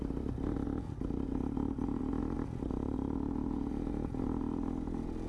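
Motorcycle engine running at a steady speed while riding, a constant low drone.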